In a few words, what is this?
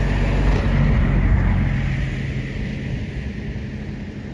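motor vehicle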